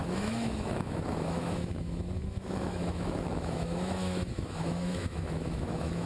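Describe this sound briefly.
Polaris RMK snowmobile's two-stroke engine revved up and down again and again while the sled ploughs through deep powder.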